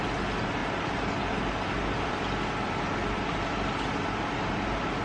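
Tap water running steadily into a stainless-steel sink as meat is washed by hand in a plastic bowl beneath it.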